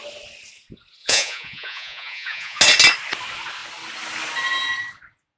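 Metal clanking against a steel truck wheel hub: one sharp clang a little over half a second in, then a quick cluster of clangs about two and a half seconds in, each ringing briefly. The sound cuts off suddenly near the end.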